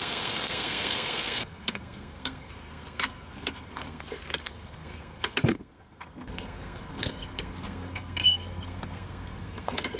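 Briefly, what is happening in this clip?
Garden hose spray nozzle jetting water onto bare dirt and debris.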